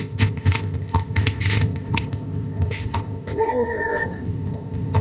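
Plastic packaging crinkling and crackling in short, irregular bursts as small packed items are handled, over a steady low hum. About three and a half seconds in there is a short, held vocal tone, like a brief 'mm'.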